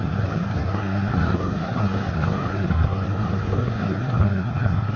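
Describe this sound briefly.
Heavy rain from a tropical depression beating on a car, with gusting wind, heard from inside the car: a loud, steady wash of noise over a strong low rumble.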